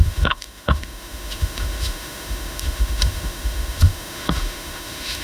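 Handling noise of fly tying: a few sharp clicks and taps as fingers work thread and foam on a needle with a bobbin holder, three in quick succession at the start and two more about four seconds in, with faint ticks and a low rumble between.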